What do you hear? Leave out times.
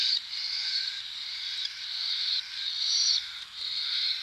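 Cockatiels calling.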